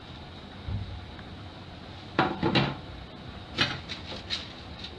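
Kitchenware being set down on a counter: a low thud, then two sharp knocks in quick succession, followed by a few lighter clicks and taps as a board and stacked aluminium foil cups are put in place.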